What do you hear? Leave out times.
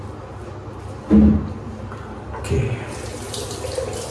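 Slant safety razor scraping through lather on the face in short strokes, over a chainsaw running outside.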